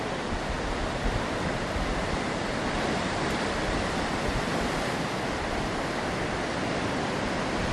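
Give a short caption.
Rough surf breaking and washing over a rocky shoreline.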